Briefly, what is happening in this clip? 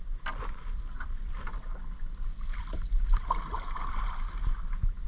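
Wet fishing net being hauled hand over hand out of the sea into an outrigger canoe: water splashing and dripping off the mesh, with scattered light knocks and a steady low rumble underneath.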